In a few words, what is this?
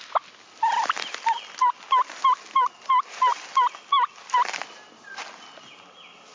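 turkey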